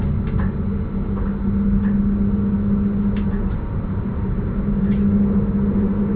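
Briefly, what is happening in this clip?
Stadler RABe 515 'Mutz' electric multiple unit running, heard from the driver's cab.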